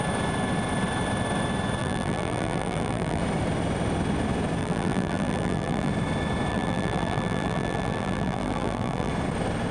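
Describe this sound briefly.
Helicopter in steady cruise flight, heard from inside the cabin: a dense, even din from the rotor and engine, with thin high whining tones held steady over it.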